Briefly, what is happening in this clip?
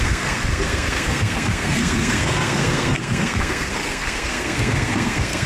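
Sea waves washing against shoreline rocks, under a heavy, gusty rumble of wind on the microphone.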